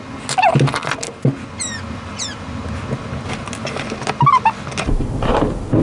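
Handling noises of a plastic pet water fountain being assembled: a few light clicks and knocks as the pump's power cable is worked through the plastic tube, with two short high squeaks a little after a second in.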